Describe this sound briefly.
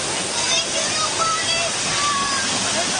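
Water falling from artificial rock waterfalls, a steady rush of water.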